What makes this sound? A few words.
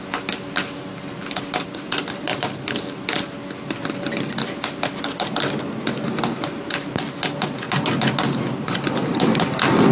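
bowl and paddle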